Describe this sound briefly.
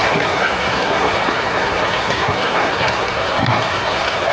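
Shallow creek water running steadily over stones, with a few sharp splashes as a child wades through it.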